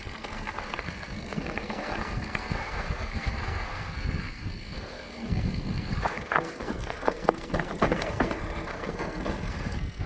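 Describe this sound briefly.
Mountain bike rolling over a rocky dirt singletrack.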